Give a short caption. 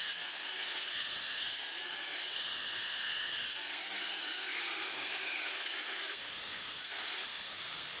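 Handheld electric marble cutter, a circular saw with a stone blade, running steadily as it wet-cuts along the edge of a marble slab with water fed onto the blade: a high whine over a grinding hiss.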